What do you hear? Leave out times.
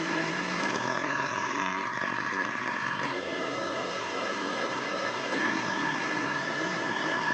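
A vacuum sealer's pump motor running with a steady hum as it draws the air out of a bag.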